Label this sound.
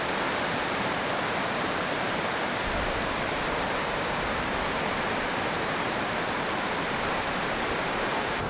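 river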